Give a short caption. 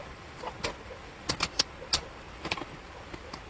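Small wooden jigsaw puzzle pieces clicking and tapping against each other and the tabletop as they are moved and fitted together. The clicks are sharp and irregular, sometimes coming in quick clusters of two or three.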